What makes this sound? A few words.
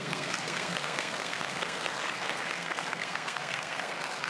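applause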